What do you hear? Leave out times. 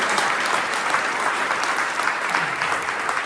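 Audience applauding, a roomful of clapping that slowly dies away.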